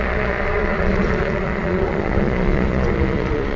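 Fat-tire electric bike under way: the motor's steady whine mixed with rushing tire and wind noise on wet pavement.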